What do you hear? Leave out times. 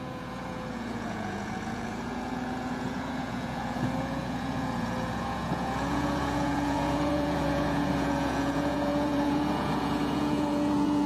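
Tractor engine.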